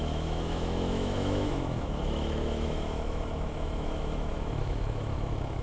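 Motorcycle engine accelerating under the rider. Its pitch rises for about two seconds, drops at a gear change, rises again, then levels off near the end as the rider eases off.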